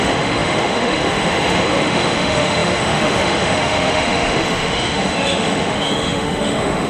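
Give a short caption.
Class 37 diesel-electric locomotive running as it approaches slowly, its English Electric V12 engine under a steady din of wheels on rail, with a high squeal from the wheels on the curved track.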